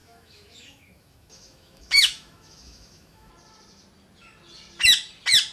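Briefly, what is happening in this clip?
Green parakeet squawking.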